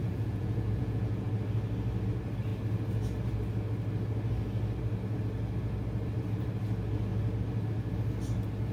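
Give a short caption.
A steady low hum, as from a running kitchen appliance or fan, with a few faint knife taps as a soft tomato is cut on a paper towel over the counter.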